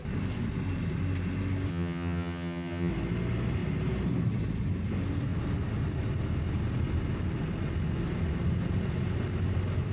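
Steady engine and road noise of a moving vehicle on a wet, flooded road, heard from inside the vehicle, with a low engine hum under an even hiss of tyres on the wet surface.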